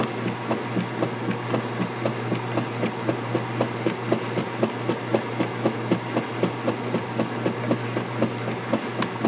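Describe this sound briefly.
KitchenAid direct-drive top-load washing machine agitating a load of laundry in sudsy water.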